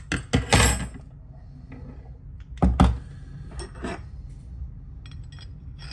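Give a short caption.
Steel hex keys clinking against each other and against a metal hex key holder as they are handled and pushed into its holes: scattered sharp metallic clinks.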